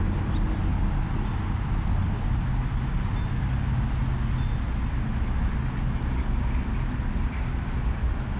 Kamogawa river, Kyoto - walk along